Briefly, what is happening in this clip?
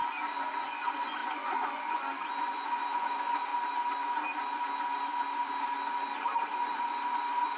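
Old MakerBot 3D printer running a print: its stepper motors whir steadily with a constant whine.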